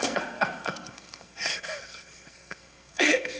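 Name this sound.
laughter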